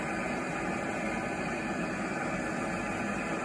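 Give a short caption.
A steady, loud rushing noise that runs without a break or change.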